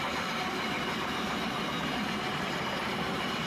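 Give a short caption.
Grain hopper wagons rolling slowly past, with a steady rumble and thin, high, wavering squeals from the steel wheels.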